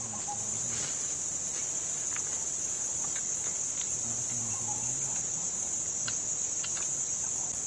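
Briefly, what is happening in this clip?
Steady high-pitched chorus of forest insects.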